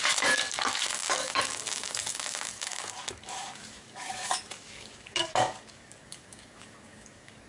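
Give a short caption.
A block of beef sizzling loudly as it sears in lard in a frying pan.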